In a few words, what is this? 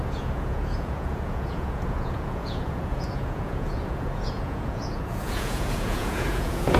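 bird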